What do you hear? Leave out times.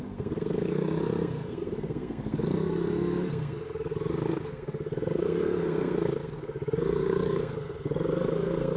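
KTM Duke's single-cylinder engine revving as the bike is ridden through deep mud.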